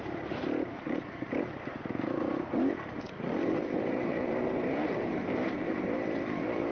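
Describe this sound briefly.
Kawasaki KXF four-stroke single-cylinder motocross bike engine revving hard, its pitch climbing and dropping over and over as the rider works through the gears at race pace.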